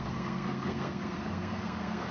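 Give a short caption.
Off-road vehicle engines running.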